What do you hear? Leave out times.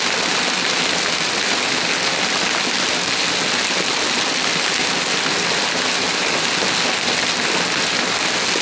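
Grotto Falls waterfall pouring as a thin curtain of water onto wet rock and a shallow pool, a steady, even splashing hiss.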